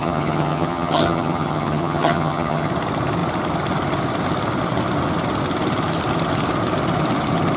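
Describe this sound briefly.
Steady rumble of the engines of wooden outrigger fishing boats under way.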